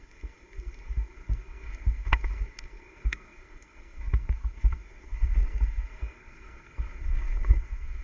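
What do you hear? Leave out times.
Downhill mountain bike running fast down a dirt trail, heard from a helmet-mounted camera: a low, gusting rumble of wind and trail bumps, with scattered sharp clicks and knocks of the bike clattering over the ground.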